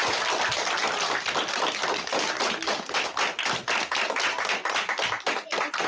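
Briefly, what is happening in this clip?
Audience applauding.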